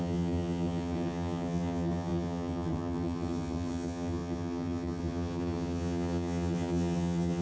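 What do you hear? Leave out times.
Small waves breaking on a sandy beach, with wind buffeting the microphone.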